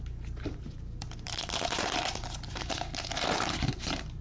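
Cellophane wrapper of a Panini Prizm cello pack crinkling and tearing as it is pulled open, after a few light clicks. The crackling starts about one and a half seconds in and comes in two louder spells.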